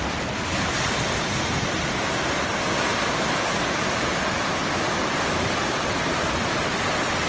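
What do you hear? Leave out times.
Atlantic Ocean surf.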